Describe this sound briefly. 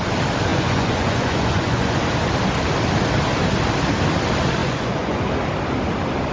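Steady rush of falling water from a waterfall cascading over a dam wall.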